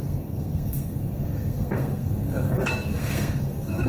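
A metal fork clinking and scraping lightly against a glass mixing bowl, a few faint clinks about a second apart, as a soft cheese filling is scooped out.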